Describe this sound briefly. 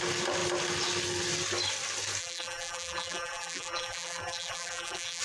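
Tomato-onion masala sizzling in a non-stick kadai while a wooden spatula stirs and mashes it, with scraping and scattered light taps of the spatula against the pan.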